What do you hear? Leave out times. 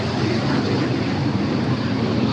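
Aero L-39 Albatros jet trainer's turbofan engine at takeoff power as the jet rolls and lifts off: a steady rush of jet noise with a thin high whine held throughout.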